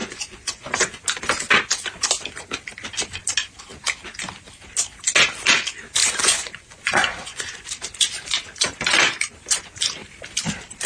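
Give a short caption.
Mealtime eating sounds: biting and chewing a rolled coarse-grain pancake wrap, with the thin, dry pancake crackling as it is folded and chopsticks clicking against dishes, heard as many short, irregular crackles and clicks.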